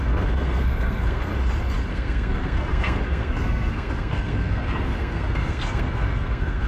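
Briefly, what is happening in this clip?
VL10K electric locomotive passing with a long container freight train, the wagons rolling by on the rails in a continuous loud rumble.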